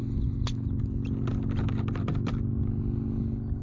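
A screw cap being twisted off a plastic water bottle: a quick run of clicks and scrapes in the first half, over a steady low drone.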